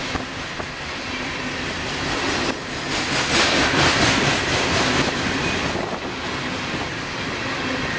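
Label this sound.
freight train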